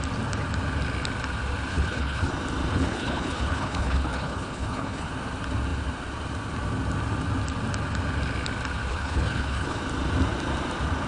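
Royal Enfield Bullet 350's single-cylinder engine running steadily as the motorcycle rides along a wet road, with road and tyre noise around it.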